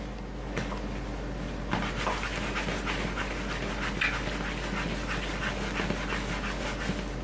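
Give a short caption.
Hands rounding small balls of soft bread dough on a wooden board: faint, quick rubbing and scuffing in two stretches.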